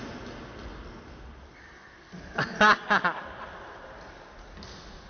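Short, loud shouts from players, about three seconds in, in two or three quick parts, over a low background of play in an echoing sports hall.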